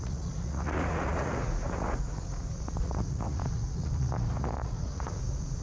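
Young kittens crawling over a cloth blanket: a soft rustle of fabric about half a second in, then a string of light scratches and ticks from their claws and paws on the cloth, over a steady high hiss.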